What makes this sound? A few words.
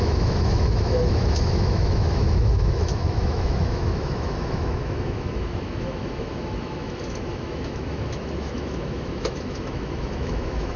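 airliner cockpit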